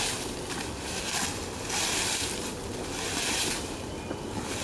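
Rake scraping through dry fallen leaves, a rustling swish about once a second, one stroke after another.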